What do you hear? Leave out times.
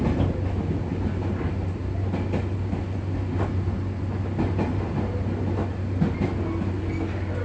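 Running noise inside a 205 series 3100 subseries electric motor car (MoHa 205): a steady rumble with repeated clicks of the wheels over rail joints.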